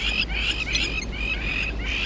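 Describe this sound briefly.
A flock of white-faced whistling ducks calling.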